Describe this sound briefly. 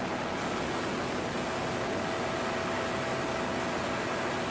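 Tractor engine and potato harvester running steadily at work, a continuous loud drone with a steady whine, while the harvester's elevator conveys potatoes into a trailer alongside.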